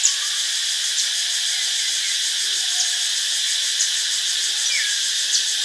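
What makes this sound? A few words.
insects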